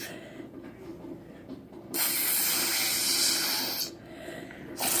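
Air blown hard through a plastic drinking straw into glitter slime to push up a bubble: a rushing puff of breath about two seconds in that lasts about two seconds, and another starting near the end.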